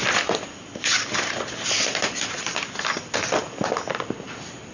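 Paper pages of a paperback book being leafed through and pressed flat by hand: a string of short papery rustles and swishes that thin out near the end.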